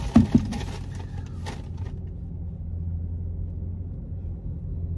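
Paper takeout bag crinkling and rustling as it is handled for about the first two seconds, with the sharpest crackles near the start, over a steady low hum inside the car that then carries on alone.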